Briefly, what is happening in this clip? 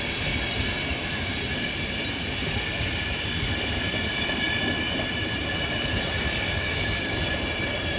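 Passenger coaches of a long train rolling past on the rails, with a steady rumble of wheels on track and a steady high-pitched ringing over it.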